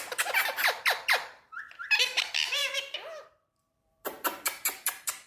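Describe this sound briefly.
Indian ringneck parakeets chattering and calling in short bursts with brief pauses between. The bursts are fast runs of squeaky chirps, a few rows of evenly repeated whistled notes, and some calls that slide in pitch.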